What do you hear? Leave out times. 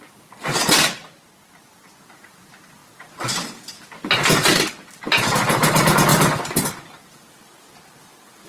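Race motorcycle being started: a series of short bursts of the engine turning over.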